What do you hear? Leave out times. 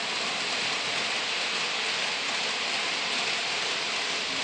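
O gauge model freight train rolling past on three-rail metal track: a steady rushing of wheels on the rails mixed with the locomotive's motor noise.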